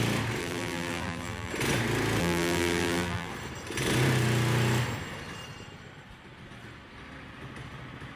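Small single-cylinder gas engine revved hard three times in quick succession, then dropping back to a quieter idle from about halfway through.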